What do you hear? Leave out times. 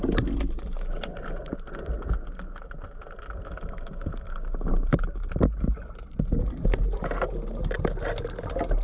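Underwater sound picked up by an action camera.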